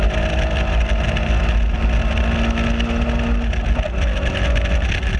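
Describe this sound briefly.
Caterham Seven 1.6 Supersport's engine heard from the cockpit at track speed, rising in pitch through the gears and dropping sharply at each upshift several times, with wind rushing over the open car.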